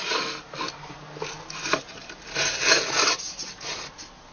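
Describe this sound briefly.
Metal profile sliding and scraping against the small bandsaw's vise as it is repositioned by hand and the clamp is worked, with a few light metal knocks.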